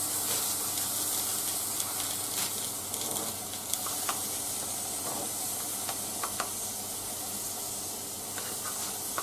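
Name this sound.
saucepan sizzling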